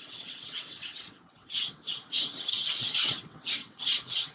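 Wooden spoon stirring a thick mix of seeds and nut butter in a stainless steel bowl: quiet, irregular scraping strokes that start about one and a half seconds in.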